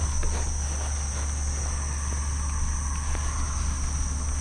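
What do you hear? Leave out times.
Summer night insects trilling steadily at two high pitches, with a low rumble under them.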